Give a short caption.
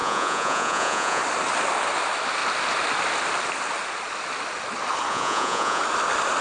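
Sea waves breaking and washing over shoreline rocks, a steady rush that surges several times.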